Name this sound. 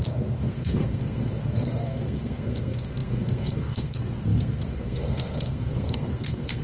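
LEGO bricks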